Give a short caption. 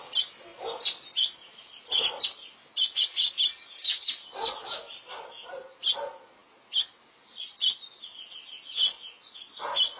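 House finch chirping.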